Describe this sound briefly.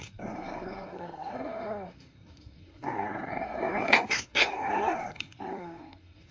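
Puppy growling in three bouts while it mouths and bites a person's hand, the growls wavering up and down in pitch with a few short yips.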